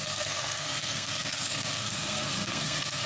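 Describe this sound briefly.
Hot oil and whole spices sizzling steadily in a frying pan under freshly added mashed boiled potato, with fine crackles throughout.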